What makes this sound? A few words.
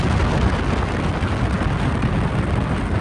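wind noise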